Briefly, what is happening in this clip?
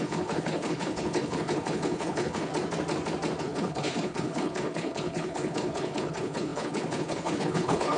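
CNY E900 portable computerized embroidery machine stitching a design on hooped fabric: a fast, even needle clatter that keeps up steadily.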